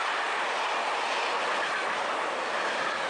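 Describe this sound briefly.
Freight train hauled by two Siemens Vectron electric locomotives approaching and passing at speed.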